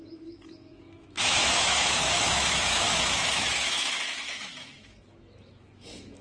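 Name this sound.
jigsaw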